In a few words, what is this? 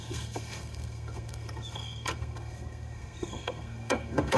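knocks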